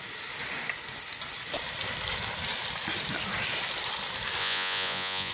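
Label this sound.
frying oil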